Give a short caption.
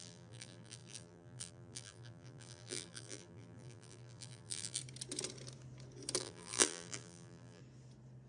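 Plastic Lego Technic pieces clicking and snapping as they are handled and fitted together by hand.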